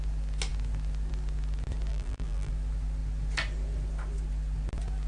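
Two quick snapping flicks, about half a second in and again past halfway, as single playing cards are flicked off the top of a deck and sent spinning in a boomerang throw. Under them runs a steady low electrical hum with hiss.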